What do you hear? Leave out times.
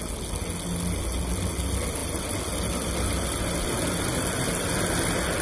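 Upside-down mountain bike's chain drivetrain and rear wheel with a Maxxis Ardent tyre whirring as the pedals are cranked by hand, spinning the wheel up to speed.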